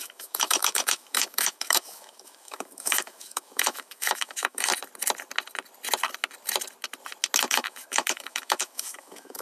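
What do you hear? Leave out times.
Kitchen knife chopping carrots, onion and apple on a wooden chopping board: quick runs of sharp knocks as the blade strikes the board, with short pauses between runs.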